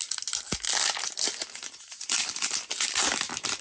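Foil trading-card pack wrapper of Topps Chrome Sapphire being crinkled and torn open by hand, a dense crackling that comes in two louder spells, about a second in and again near three seconds.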